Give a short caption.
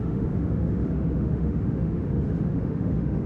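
Airliner cabin noise in flight.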